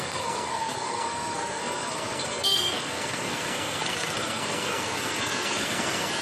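Steady road traffic noise, with a short, sharp horn toot about two and a half seconds in that is the loudest sound.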